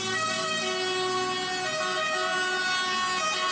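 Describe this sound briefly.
Italian fire trucks' pneumatic two-tone siren horns blaring over truck engine and traffic noise.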